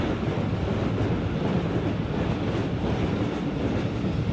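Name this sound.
freight train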